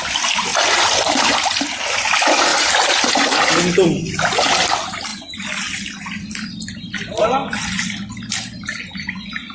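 River water sloshing and splashing close to the microphone in uneven washes for the first four seconds or so, where a man has just dived under to feel for carp. It then settles to quieter lapping with scattered small clicks and a low steady hum.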